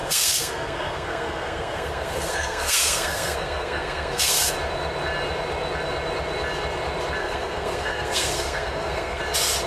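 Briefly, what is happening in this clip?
Diesel freight locomotive running close by.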